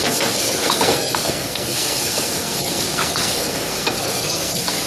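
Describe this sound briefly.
Sliced pig heart sizzling in hot oil in a wok as it is stir-fried, a metal ladle scraping and knocking against the pan.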